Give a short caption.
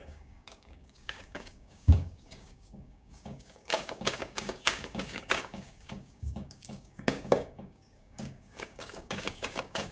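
A deck of oracle cards shuffled by hand: irregular flurries of quick card flicks and slaps.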